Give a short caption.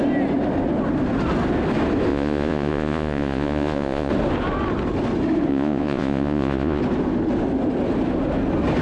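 Kumba, a Bolliger & Mabillard steel looping roller coaster, heard from aboard the train mid-ride: a loud, steady rush of wind over the camera and the rumble of the train on the track.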